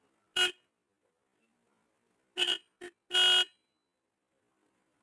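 Disc-type electric horn giving short test honks: one brief blast about half a second in, then three in quick succession around the middle, the last a little longer. The horn sounds, so the repaired horn is working.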